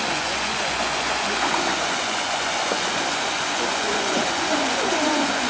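Steady rushing and splashing of a small waterfall pouring over rock into a pool.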